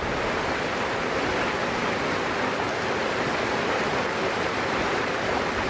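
A steady rushing hiss, like running water, with no tune or beat.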